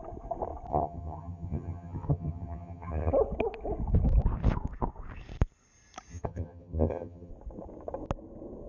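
Muffled sloshing and gurgling of pool water heard through a submerged camera, with scattered knocks and clicks. The noise drops out suddenly for a moment about five and a half seconds in.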